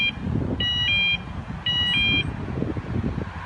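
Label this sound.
train horn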